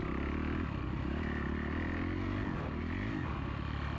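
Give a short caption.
Kawasaki dirt bike's engine running hard, its pitch rising and falling continuously as the rider works the throttle along the trail.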